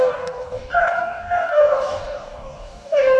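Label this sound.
beagle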